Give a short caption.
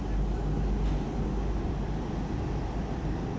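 Stockholm Metro C6 train running along the track: a steady rumble of wheels and motors that grows gradually louder.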